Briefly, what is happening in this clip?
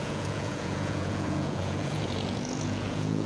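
Street traffic.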